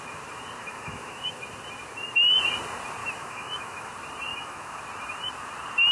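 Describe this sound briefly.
Night chorus of frogs and crickets.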